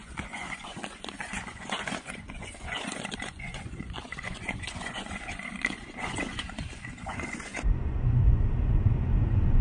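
Ice skate blades scraping and gliding on natural lake ice in uneven strokes. About seven and a half seconds in it cuts abruptly to a louder, steady deep rumble of road noise inside a moving car.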